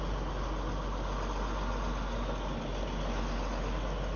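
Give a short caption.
2000 International 4900 propane truck's DT466E 7.6-litre inline-six diesel running as the truck is driven around.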